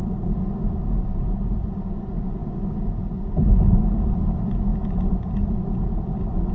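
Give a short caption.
Steady low rumble of a car driving: engine and tyre road noise, swelling louder briefly a few times.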